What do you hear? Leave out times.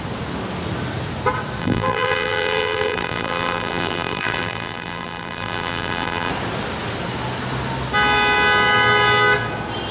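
Street traffic noise with vehicle horns honking: several short toots.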